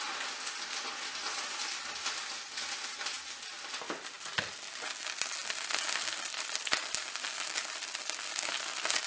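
Butter sizzling steadily in a frying pan as a sandwich toasts in it, with many small crackles and a few sharper pops.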